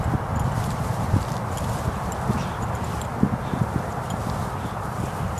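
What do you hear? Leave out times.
Soft thuds and scuffing of two people grappling on grass, over a steady rush of background noise.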